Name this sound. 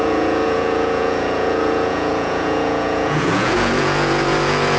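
car engine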